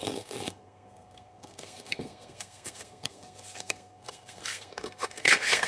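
Cardboard packaging being handled: the inner box sliding out of its outer box, giving short papery scrapes and light taps, with the loudest scrape near the end.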